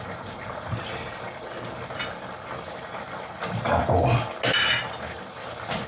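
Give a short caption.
A metal ladle clinks now and then against a frying pan of simmering stew over a faint steady hiss.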